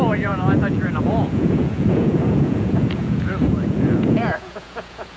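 Strong wind buffeting a camcorder microphone in a loud, low rumble that cuts off abruptly near the end, leaving a few faint knocks.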